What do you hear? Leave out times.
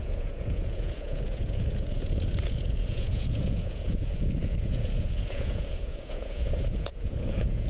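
Wind buffeting the microphone, a loud uneven low rumble.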